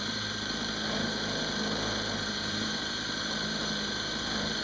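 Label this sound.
milling machine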